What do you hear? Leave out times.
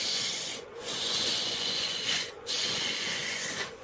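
A wood lathe spins a large cylindrical wooden blank while a hand-held turning tool cuts into it: a continuous scraping cut over a steady hum, with many short breaks as the tool is lifted and set again.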